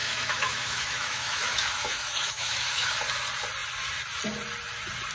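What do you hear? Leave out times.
Chicken pieces sizzling in a metal wok over a wood fire, stirred with a metal spoon that clicks against the pan now and then. The chicken is being seared dry before the coconut milk goes in, to drive off its gamey smell.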